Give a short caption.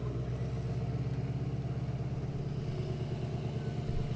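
Suzuki outboard motor running at low throttle while power-loading the boat onto its trailer, the engine note rising and easing back a few times.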